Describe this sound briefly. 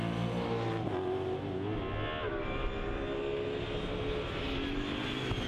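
BMW M3 E92 race car's 480 bhp V8 engine at high revs.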